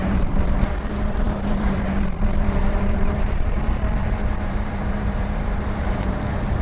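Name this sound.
car engine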